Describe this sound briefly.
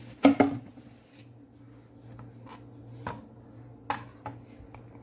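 Kitchen utensils knocking and clinking on a countertop.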